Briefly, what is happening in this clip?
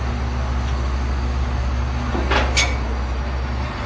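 Heavy diesel engine of a Komatsu PC400 excavator running steadily.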